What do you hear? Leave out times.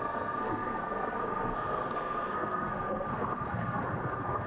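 Underwater ambience in a swimming pool: a steady rushing noise with a constant high tone running through it, with no clear breaks.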